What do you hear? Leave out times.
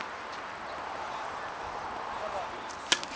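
Sharp knocks of a tennis ball being struck and bouncing.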